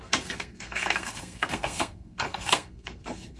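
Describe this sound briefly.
A sheet of paper being handled and folded on a tabletop: irregular crinkles, rustles and light taps.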